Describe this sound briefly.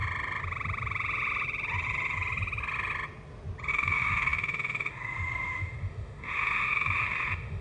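A chorus of tree frogs calling at night.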